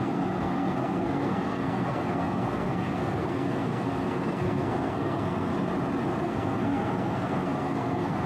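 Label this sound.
blowtorch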